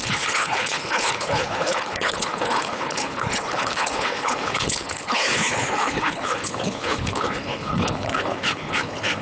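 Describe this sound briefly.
Two dogs, a Rottweiler mix and a fluffy grey dog, play-fighting: a fast, irregular run of sharp clicks, scuffles and small vocal noises as they wrestle.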